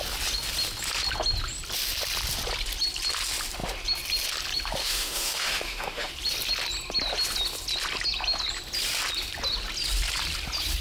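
Footsteps through wet forest floor, with irregular rustling and squelching steps. Small birds chirp now and then.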